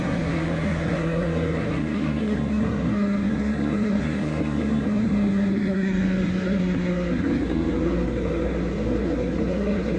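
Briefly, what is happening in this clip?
Sport motorcycle engine running hard on a track lap. Its pitch climbs under throttle and drops sharply at each gear change.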